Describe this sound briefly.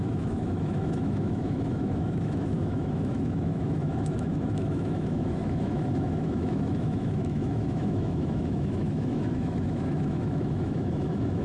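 Loud, steady rumble and roar inside the cabin of a Boeing 777-300ER during its landing roll, with its GE90 engines and the wheels on the runway.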